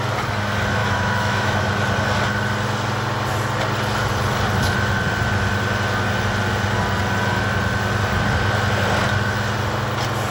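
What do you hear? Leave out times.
Small railroad tie tamper running on its diesel engine with a steady low hum, and a high whine that comes and goes several times.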